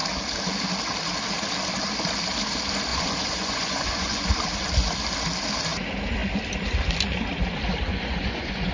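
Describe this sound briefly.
Flowing water running steadily with an even rushing sound.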